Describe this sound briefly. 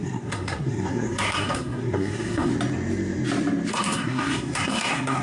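Black metal adjustment clamp of a tyre hugger clinking and knocking as it is handled and held against a motorcycle's swingarm.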